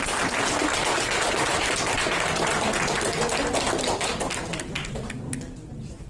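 Audience applauding with dense clapping that dies away about five seconds in.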